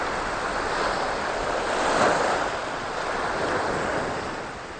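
Ocean surf breaking and washing up the beach, with wind buffeting the microphone. The wash swells about two seconds in and fades toward the end.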